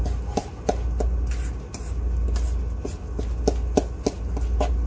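A fork clicking and scraping against a stainless steel mixing bowl as softened butter is mashed and stirred. Irregular sharp clicks come about twice a second over a steady low hum.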